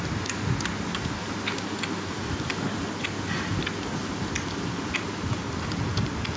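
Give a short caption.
A 32-day-old Lhasa apso puppy suckling from a feeding bottle.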